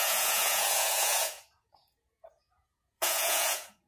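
Loud, even hissing noise that starts and stops abruptly: one long burst of nearly two seconds, then a shorter one of under a second near the end.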